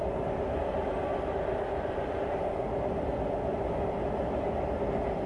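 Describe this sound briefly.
Inside an SMRT C151 metro train car running at a steady speed: a constant rumble of the wheels on the rails with a steady hum, unchanging throughout.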